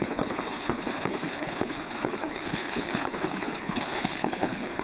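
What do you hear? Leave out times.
Aerial fireworks going off.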